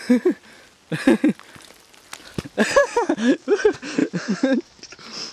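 A man's short grunts and breathy vocal noises of exertion, in a string of brief syllables that bunch together in the middle, with heavy breathing close on the microphone.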